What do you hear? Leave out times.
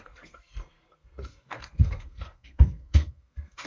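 A run of irregular knocks and bumps with a few fainter clicks, like objects being handled and set down close to the microphone.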